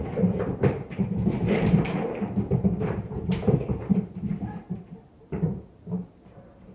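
Rapid, irregular thumping and banging from the apartment upstairs, coming through the ceiling, dense for about four seconds and then two single thumps near the end.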